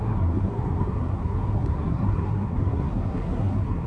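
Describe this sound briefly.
Car driving on a tarred road, heard from inside the cabin: steady engine and tyre noise.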